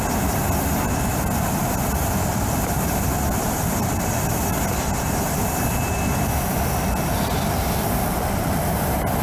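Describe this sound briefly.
A train rolling past, a steady rumble of wheels on the rails with no break or change in level.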